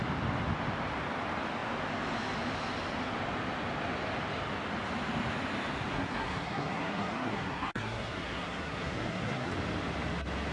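Steady street traffic noise with a low engine rumble and no revving. The sound drops out briefly about eight seconds in.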